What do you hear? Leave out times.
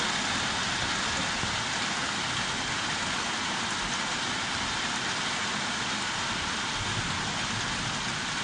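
Steady rain falling on a window during a thunderstorm.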